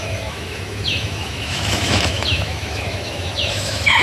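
Water hyacinth leaves rustling as plants are pulled by hand, with a bird giving short falling chirps about once a second. Near the end a rooster starts crowing, the loudest sound.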